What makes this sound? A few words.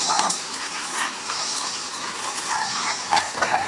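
puppy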